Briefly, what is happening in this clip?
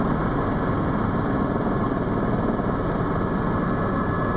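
Eurocopter EC130 EcoStar helicopter in flight, heard from inside the cabin: a steady rush of rotor and engine noise with a high turbine whine.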